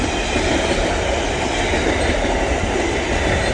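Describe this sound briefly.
Covered pulp wagons of a freight train rolling past close by: a steady rumble and clatter of steel wheels on rail, with a faint high wheel squeal that comes and goes.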